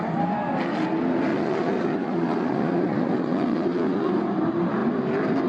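A pack of Pro Lite off-road race trucks running hard past the grandstand: several engines at high revs at once, their pitches wavering as the drivers work the throttle.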